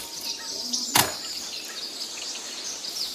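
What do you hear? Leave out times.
Birds chirping continuously, loudest in two bursts.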